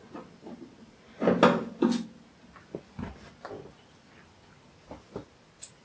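Knocks and clicks of a screwdriver and screws against the metal lid of a 4U rack-mount computer case as the lid screws are taken out: a sharp knock at the start, the loudest clatter about one and a half to two seconds in, then scattered lighter clicks.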